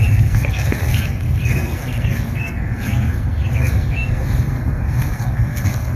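Small birds chirping: short, high chirps repeated irregularly, about one or two a second, over a steady low rumble.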